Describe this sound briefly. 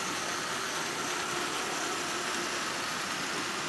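00 gauge model trains running along the layout: a steady hum from the locomotive motors over the rumble of wheels on the track, with a few faint clicks.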